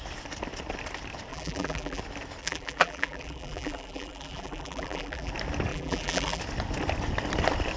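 Mountain bike riding over dirt singletrack: tyres rumbling on the trail with the bike's chain and frame rattling and a few sharp clicks, one louder knock about two and a half seconds in. The noise grows louder toward the end as the bike picks up speed.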